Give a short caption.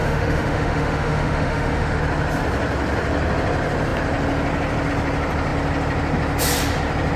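Fire pumper truck's diesel engine idling steadily.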